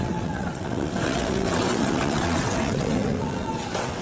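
Tunnel boring machine cutterhead grinding out through the rock face, a loud rough rumbling noise with a few knocks of breaking rock, mixed with the hiss of water hoses spraying the face. Short calls of people's voices come through now and then.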